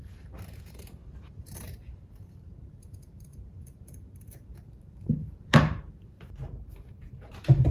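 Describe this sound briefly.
Scissors snipping through alcantara fabric and thread, a string of short sharp snips.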